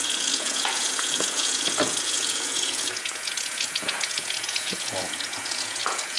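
Kitchen tap running onto savoy cabbage in a sieve as the leaves are rinsed of sand, with a few small knocks and clicks of handling. The water noise drops to a softer flow about two and a half seconds in.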